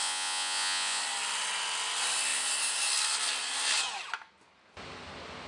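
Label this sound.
power tools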